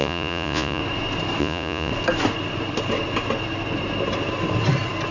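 A few light clicks and taps from a small metal saucepan and spatula being handled on a portable hotplate, over a faint steady hum with a thin high tone.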